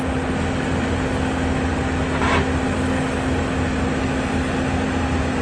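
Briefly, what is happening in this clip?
Heavy diesel engine idling steadily: a low hum with a constant drone.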